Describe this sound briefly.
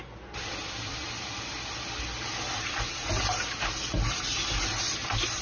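Kitchen tap running onto leafy greens in a stainless steel sink, with splashes as hands rinse the leaves.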